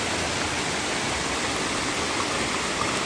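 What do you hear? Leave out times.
Decorative fountain: water jets arc from a row of nozzles and splash into a shallow stone basin with a steady rush and patter.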